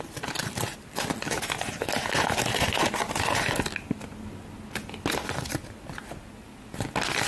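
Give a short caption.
Hands peeling the seals off Kinder Joy plastic egg halves and tearing open the toys' plastic wrappers: crinkling and tearing.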